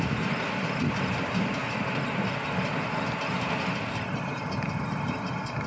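Tractor engine and New Holland small square baler running steadily while baling hay.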